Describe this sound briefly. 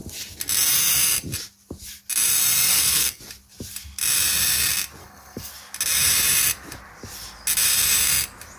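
Glass bottle being rolled against the cutting wheel of a bottle-cutting jig to score it.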